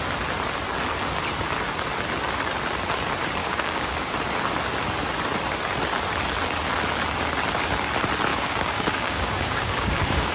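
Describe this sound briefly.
Steady rain falling on a wet paved lane and its puddles.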